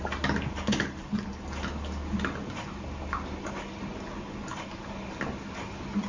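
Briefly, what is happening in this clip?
Alaskan Malamute chewing small bites of food.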